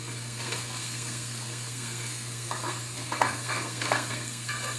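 Blueberries sizzling in a hot metal sauté pan with a steady frying hiss. A metal spatula scrapes across the pan several times about three to four seconds in.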